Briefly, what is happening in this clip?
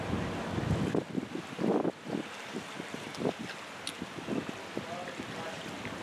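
Wind buffeting the microphone in irregular gusts and bumps.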